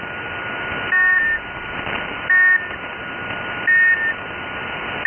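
UVB-76, the "Russian buzzer" on 4625 kHz, heard through a shortwave receiver in upper sideband. It sends short two-tone beeps, five of them, about one every second and a half, over shortwave hiss with a faint steady tone underneath. This beeping is the station's changed signal in place of its usual buzz.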